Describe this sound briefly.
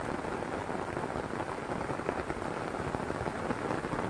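Heavy rain falling steadily, a dense hiss of countless drop impacts that holds at the same level throughout.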